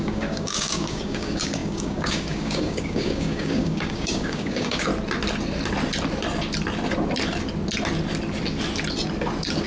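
Raw celery being bitten and chewed up close: an irregular run of crisp, wet crunches, several a second, with the sharpest about half a second in, near the middle and around three quarters of the way through.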